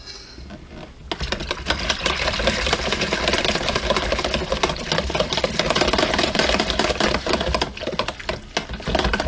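Wire whisk beating sour cream into a sauce in a plastic container: a fast, steady clatter of wire against plastic that starts about a second in.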